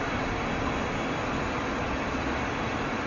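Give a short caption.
Steady rushing hum with a low rumble inside a parked ATR 72-600 turboprop's cockpit. The noise is even throughout, with no separate knocks or changes.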